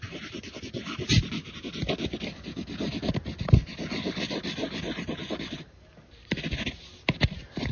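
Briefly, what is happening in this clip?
Graphite pencil scratching on paper close to the microphone in quick strokes and scribbles.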